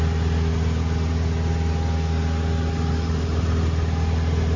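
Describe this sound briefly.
Cessna 172's piston engine and propeller droning steadily in flight, heard from inside the cabin with a rush of air over the airframe.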